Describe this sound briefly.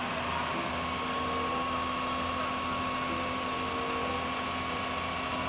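Isuzu FVZ water tanker truck's diesel engine running steadily under a steady rushing hiss from the jet of its roof-mounted water cannon.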